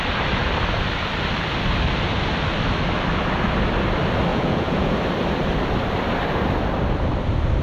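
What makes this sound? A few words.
surf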